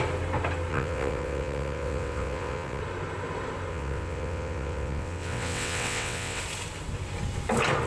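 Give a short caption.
Komatsu PC200 hydraulic excavator's diesel engine running steadily as it works, with occasional sharp knocks and clanks.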